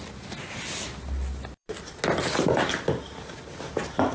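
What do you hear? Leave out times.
Two cats wrestling on a wooden floor: irregular scuffling, paw thumps and knocks.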